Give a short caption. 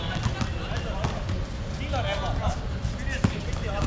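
A basketball bouncing on a hard court as it is dribbled and passed, with many short knocks, amid players' shouting voices.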